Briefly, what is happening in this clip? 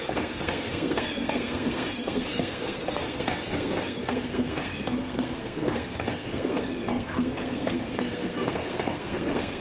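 Class 390 Pendolino electric trains passing close at speed: a steady, loud rush of wheel and air noise with rapid rail clatter.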